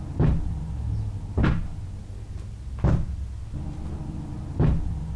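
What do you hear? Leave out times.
Slow footsteps on a railway track.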